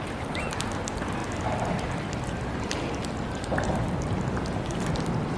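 Steady rushing of tidal inlet water, with scattered faint ticks.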